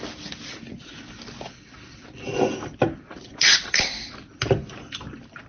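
Eating sounds of people chewing pizza close to the microphone. About three and a half seconds in there is a short, loud rustle or smack, followed by a couple of sharp clicks.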